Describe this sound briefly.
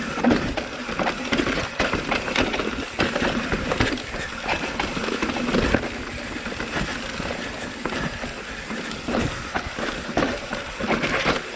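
Canfield Brothers EPO hardtail mountain bike being ridden down a trail: steady tyre rumble on dirt, with frequent knocks and rattles from the bike over bumps.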